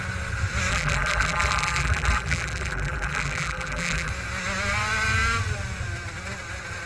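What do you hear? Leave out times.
Racing kart engine heard from onboard, revving up with a rising pitch out of each corner and falling away into the next, about half a dozen times, over a heavy low rumble.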